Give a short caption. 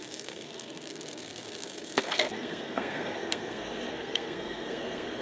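Food sizzling as it fries in hot fat.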